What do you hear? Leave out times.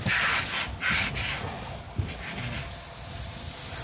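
African elephants moving right beside the vehicle.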